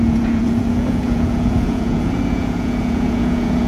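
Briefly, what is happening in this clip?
Refuse truck's hydraulics working the Terberg bin lift.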